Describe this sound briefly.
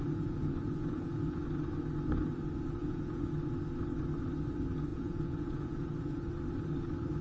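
Airbus A320 cabin noise: a steady low rumble of engines and airflow with a faint steady hum over it, broken by a few light knocks.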